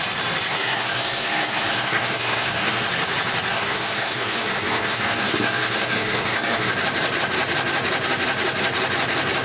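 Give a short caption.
Altai M450 multi-blade frame gang saw, a reciprocating frame of thin sash blades, sawing steadily through a cant to split it into boards. The sound is loud and even throughout, a fast, regular rhythm of blade strokes in the wood.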